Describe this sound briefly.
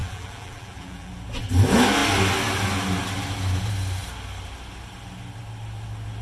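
5.7L Hemi V8 idling and being revved in several short blips.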